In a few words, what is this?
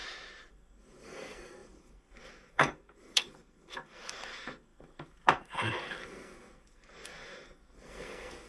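breathing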